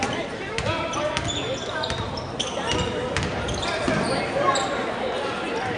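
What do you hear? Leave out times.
A basketball bouncing on a hardwood gym floor during play, with short knocks scattered through, over a steady bed of crowd and player voices.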